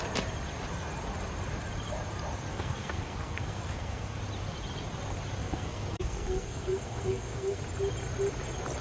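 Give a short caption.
Insects droning in a steady high buzz over outdoor ambience, with a few twig snaps and rustles of brush being pushed aside.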